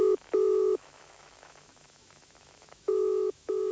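British telephone ringing tone as heard down the line, the double 'brr-brr': two short tones in quick succession, a pause of about two seconds, then another pair.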